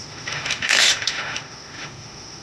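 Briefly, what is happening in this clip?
A steady high insect drone runs under scattered rubbing, crinkling and tapping as wet window tint film is handled and smoothed against a truck's door glass.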